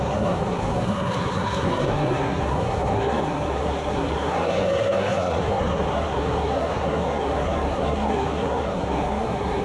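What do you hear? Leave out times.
Formula 1 tunnel-hull race boat's outboard engine running, heard on board, over a rush of wind and water. The engine note holds steady.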